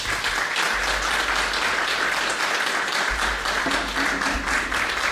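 Audience applauding at the end of a performance: dense, steady clapping from a seated crowd.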